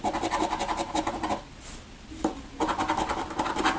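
A coin scratching the coating off a paper scratch card in quick back-and-forth strokes, in two spells: one for about a second and a half, then another starting just under three seconds in.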